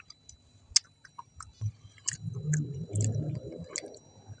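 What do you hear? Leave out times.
Close-miked mouth sounds of a person eating: wet clicks and smacks as food is chewed.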